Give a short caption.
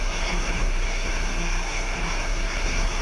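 Go-kart's single-cylinder engine running at full throttle on a lap, its pitch rising on the straights and dipping into the corners, over and over.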